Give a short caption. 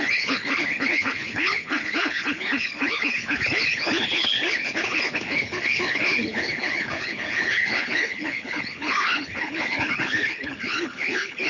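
A large flock of farmed ducks quacking all at once, their calls overlapping without a break.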